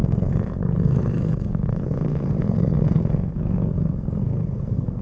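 A domestic cat purring steadily.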